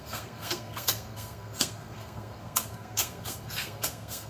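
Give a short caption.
Close-miked mouth sounds of eating turkey neck.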